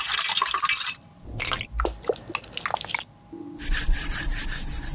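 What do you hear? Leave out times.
A run of makeup-repair sounds with no speech.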